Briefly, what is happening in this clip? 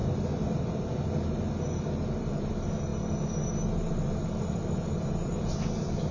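East Yorkshire bus 788 (YX08FWG) heard from inside the saloon while driving: a steady diesel engine drone with road noise.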